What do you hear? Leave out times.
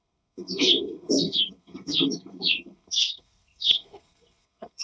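Bird chirping.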